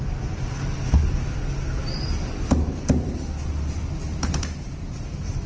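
Sharp knocks and clicks from knife work on a whole feathered chicken being skinned: one about a second in, two close together near the middle and two more a little later, over a steady low rumble.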